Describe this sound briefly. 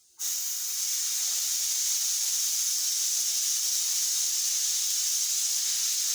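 Aluminium pressure cooker venting steam in a loud, steady hiss as its weighted pressure regulator is lifted with a wooden spoon to let the pressure out.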